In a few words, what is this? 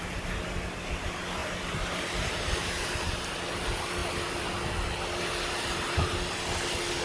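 waves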